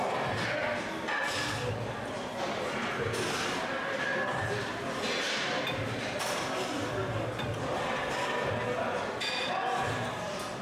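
Indistinct voices in a large, echoing gym hall, with a short sharp sound about every three seconds.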